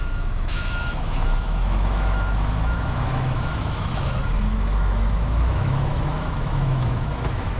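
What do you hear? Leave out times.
Semi-truck diesel engine heard from inside the cab, running as the truck pulls slowly through a lot, with a heavy low rumble.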